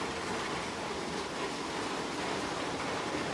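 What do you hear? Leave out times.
Sawmill machinery running.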